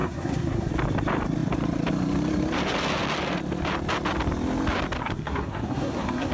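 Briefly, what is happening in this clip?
Dirt bike engine running while riding, revving up and down repeatedly, with gusts of wind noise on the bike-mounted microphone.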